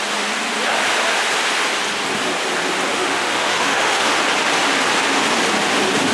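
Steady rush of the open sea, waves and water running past a cruise ship in rough weather, an even hiss with no distinct splashes.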